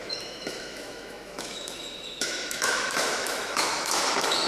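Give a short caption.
Pickleball paddles striking a plastic pickleball in a rally.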